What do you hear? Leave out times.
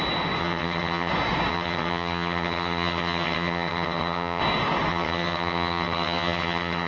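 Boeing 767-300ER jet engines running steadily: a constant high whine over an even rushing noise, with no rise or fall.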